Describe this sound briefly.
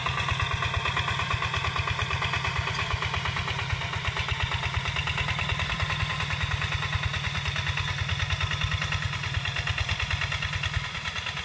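Single-cylinder diesel engine of a two-wheel walking tractor running steadily under load while it pulls a disc plough through dry soil, a fast even chugging.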